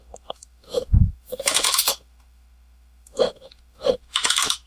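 Typing on a computer keyboard in a few short bursts of keystrokes while a number is entered and Enter is pressed. There is a brief low thump about a second in.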